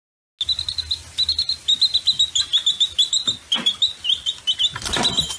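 Baby chicks peeping: a rapid string of short, high chirps, several a second, starting about half a second in, with a single thump about four and a half seconds in.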